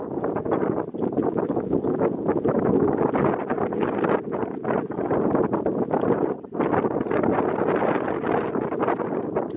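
Wind gusting over the microphone: loud, uneven noise that dies away for a moment about six and a half seconds in.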